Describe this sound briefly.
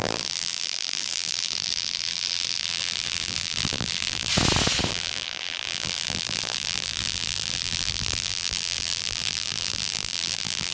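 Two steaks sizzling on a ridged griddle plate on a gas barbecue grill, a steady high fizzing hiss.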